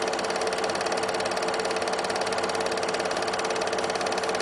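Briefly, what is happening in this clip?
8mm film projector running: a steady mechanical whir and clatter with a constant hum, unchanged as the picture cuts between scenes.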